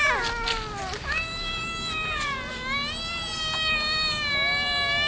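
A crowd of hungry street cats meowing, begging for food: several meows overlap in the first second, then one long, drawn-out meow that wavers in pitch.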